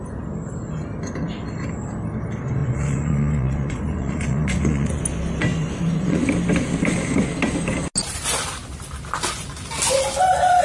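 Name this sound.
chicken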